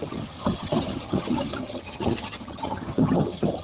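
Irregular knocks and bumps of handling on a small open fishing boat, with wind on the microphone. A louder knock comes a little after three seconds.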